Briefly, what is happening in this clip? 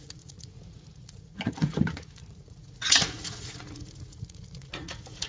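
Handling of a wood stove and metal cookware: a run of sharp knocks, clanks and clicks.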